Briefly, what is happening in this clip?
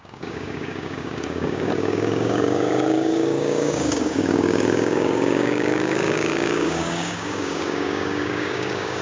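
Loud motorcycle engines in city traffic, revving and accelerating, their pitch rising and falling through gear changes.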